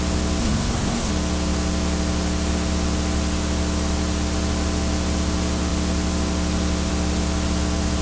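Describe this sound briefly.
Steady electrical mains hum with a buzzy edge and a layer of hiss, unchanging throughout, from the recording chain. No sound from the routine itself comes through.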